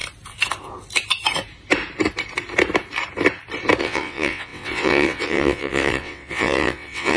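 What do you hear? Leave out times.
Hard clear ice being bitten and chewed close to the microphone.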